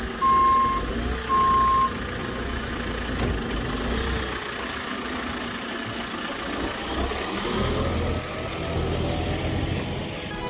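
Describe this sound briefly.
JCB telehandler's diesel engine running and revving as the machine manoeuvres with a bucket of compost.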